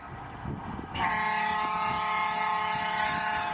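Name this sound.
train horn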